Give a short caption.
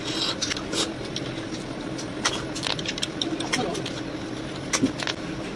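Close-miked eating of river snails by hand: an irregular series of sharp clicks and smacks as the shells are handled and eaten from, about a dozen in all.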